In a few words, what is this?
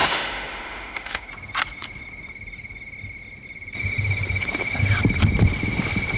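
rifle shot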